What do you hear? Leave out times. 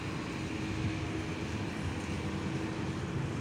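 Steady road traffic noise from passing cars and container trucks.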